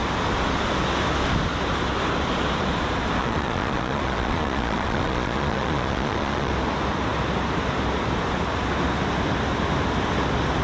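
Steady rush of surf breaking and washing over a rocky shoreline, mixed with wind on the microphone.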